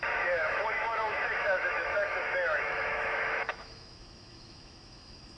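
Railroad radio voice traffic through a scanner, thin and tinny: one transmission ends just after the start, and another cuts in abruptly about half a second later and runs until about three and a half seconds in, where it stops with a click. Low hiss follows.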